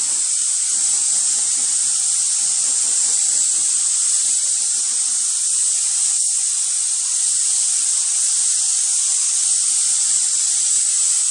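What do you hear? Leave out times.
Automotive paint spray gun spraying clear coat.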